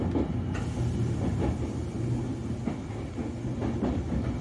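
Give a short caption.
Kintetsu electric commuter train running, heard from inside the passenger car: a steady low rumble and hum from wheels and motors, with scattered clicks and knocks from the track.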